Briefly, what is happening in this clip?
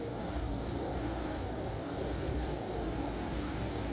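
A field of dirt late model race cars running at racing speed around a dirt oval, their V8 engines making a loud, steady din that holds without a break.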